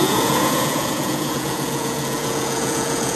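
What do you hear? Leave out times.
Electric drive motor of a converted shifter go-kart, run up under throttle.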